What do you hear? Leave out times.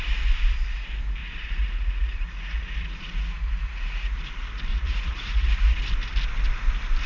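Wind buffeting the microphone of a body-worn GoPro during a fast run down a ski slope: a steady low rumble. Over it.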